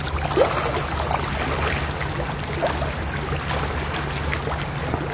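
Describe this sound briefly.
Small sea waves lapping and trickling among shoreline rocks, with scattered little splashes over a steady low rumble.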